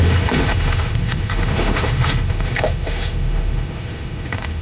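Handling noise from the camcorder as it is moved: one sharp knock about half a second in, then faint scattered clicks over a low steady hum.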